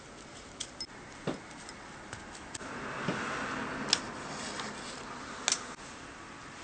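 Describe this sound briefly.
Small glass prep bowls and a fork clinking and knocking on a metal tray and wooden counter.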